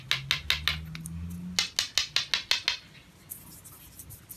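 Two quick runs of sharp clicks, about five a second, as the cut-open halves of a resin trackball ball are handled in the fingers.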